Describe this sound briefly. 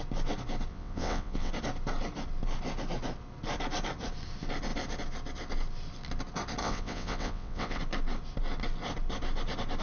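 Soft 6B graphite pencil sketching on paper: faint, irregular scratchy strokes, some short and some drawn out.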